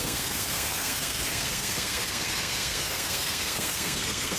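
Loud, steady static-like hiss of noise that starts suddenly.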